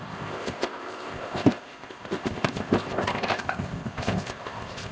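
Scissors cutting along the packing tape of a cardboard box: irregular scraping and rustling, with scattered sharp clicks and knocks on the cardboard.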